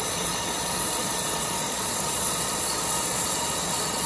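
Colchester Student lathe turning 40 Rockwell 17-4 PH stainless steel at about 1250 rpm with a carbide TCMT insert, 1 mm off each side. The cut and the running machine make a steady hiss with faint steady tones.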